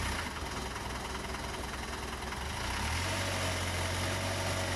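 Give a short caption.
Land Rover Defender 90's engine revving in repeated bursts as the truck strains to climb over a tree trunk, its pitch rising and falling with each blip of the throttle.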